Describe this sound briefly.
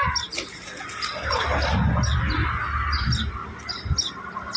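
Domestic pigeons flapping their wings as they flutter onto an outstretched hand of grain, with low cooing and small birds chirping.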